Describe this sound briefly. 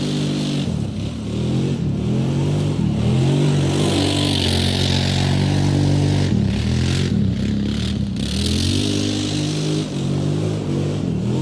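Kawasaki Brute Force 750 ATV's V-twin engine revving up and down over and over as the quad spins donuts in mud.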